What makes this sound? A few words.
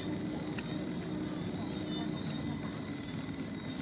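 gasping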